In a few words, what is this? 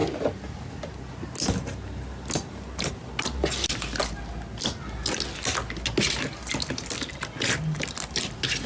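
slime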